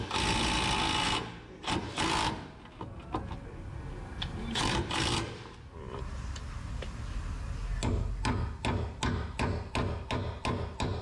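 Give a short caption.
Cordless impact wrench hammering on rusty driveshaft carrier-bearing bolts.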